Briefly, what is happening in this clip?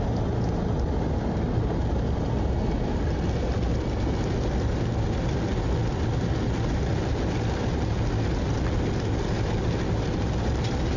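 Steady low cockpit noise of an airliner on final approach, airflow and engine noise.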